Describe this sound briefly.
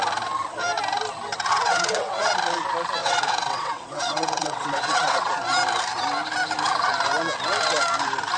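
A large flock of sandhill cranes calling: many overlapping calls without a break.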